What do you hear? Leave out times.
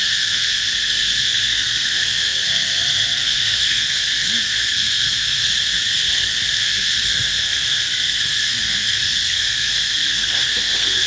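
A steady, high-pitched insect chorus drones without a break, with a few faint short calls beneath it.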